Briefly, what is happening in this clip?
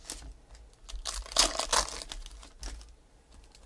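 Foil packs of 2016 Panini Select football cards and the glossy cards inside being handled.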